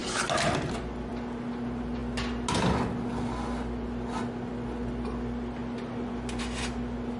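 Metal canning jar lids put into a saucepan of water, with two sharp metallic clinks and a few lighter clicks after, over a steady low hum.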